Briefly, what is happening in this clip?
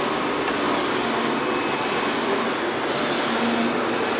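UV flatbed inkjet printer running steadily.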